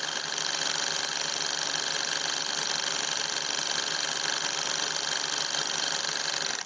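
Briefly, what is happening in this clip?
Steady, even hiss with faint steady tones in it, unchanged throughout.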